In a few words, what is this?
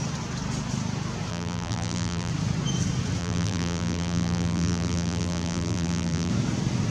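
ambient noise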